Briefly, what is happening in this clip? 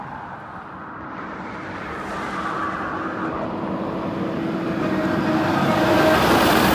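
Highway traffic passing close.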